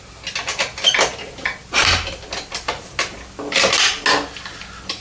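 Handling clatter of a wooden drill press fence and board being loosened and slid on the table: a run of light clicks and taps, a solid knock about two seconds in, and another cluster of knocks about four seconds in.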